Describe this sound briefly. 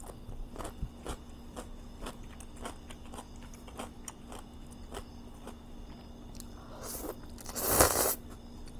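Close-up eating sounds: crunchy bites and wet chewing, as a series of short clicks.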